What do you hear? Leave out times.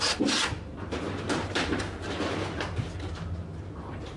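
A steel saw blade and its plastic handle being fitted together by hand on a workbench: irregular knocks, clicks and scrapes of metal against handle and bench.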